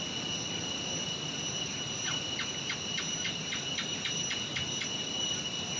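Steady, faint, high-pitched chorus of insects. In the middle, a run of about a dozen short chirps comes at about four a second for around three seconds.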